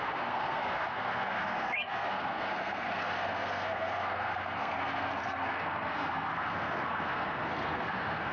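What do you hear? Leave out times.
Boeing 777 jet airliner taxiing, its twin turbofan engines giving a steady rush at low taxi power.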